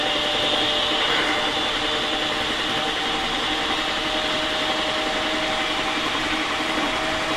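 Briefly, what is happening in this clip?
JR 701 series 5500 subseries electric train running, heard from inside the car.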